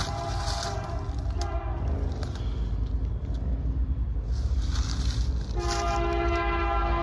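Horn of an approaching freight train's lead locomotive, a CP SD70ACu, sounding twice: a blast that ends about one and a half seconds in, then a longer, louder one from about five and a half seconds in until near the end, over the low rumble of the oncoming train.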